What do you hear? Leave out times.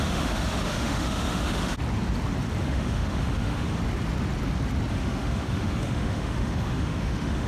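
Steady rushing of river water pouring over a low dam spillway and flowing past, with a deep rumble of wind noise.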